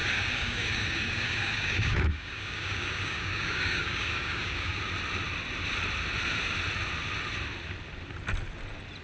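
Motorcycle riding along at road speed, heard mostly as wind rushing over the camera microphone with engine and tyre rumble underneath. A sharp, loud thump comes about two seconds in, and a smaller one near the end as the bike goes over a speed breaker.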